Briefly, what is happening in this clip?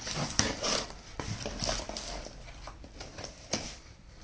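A cardboard shipping box being opened by hand: packing tape peeled and torn from the seam, with crinkling and the cardboard flaps scraping and knocking.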